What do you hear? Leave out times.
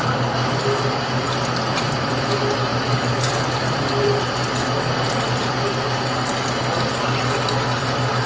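Tap water running steadily through a mesh strainer into a stainless steel sink, with a steady low hum underneath.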